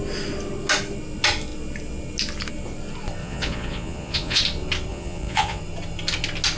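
Irregular light clicks and taps of small hard objects being handled at a sink, with a quick cluster of clicks near the end, over a faint steady hum.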